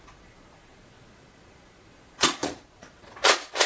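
Nerf Longstrike CS-6 spring-powered dart blaster being fired: after a quiet stretch, a sharp snap about two seconds in, followed a fifth of a second later by a second knock. Two more sharp clacks come near the end, about a third of a second apart.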